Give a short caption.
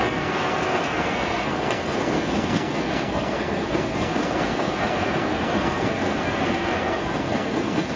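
Empty centre-beam flat cars of a freight train rolling past, their steel wheels clacking over the rail joints.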